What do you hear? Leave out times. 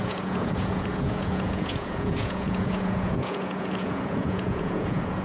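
Wind buffeting the microphone in uneven gusts, over a steady low hum.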